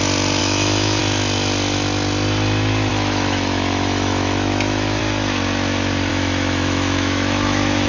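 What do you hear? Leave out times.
Small engine of a backpack brush cutter running steadily.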